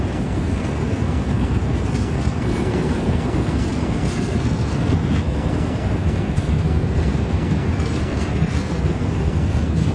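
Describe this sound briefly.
Boxcars, tank cars and covered hoppers of a freight train rolling past close by: a steady, loud rumble and clatter of steel wheels on the rails.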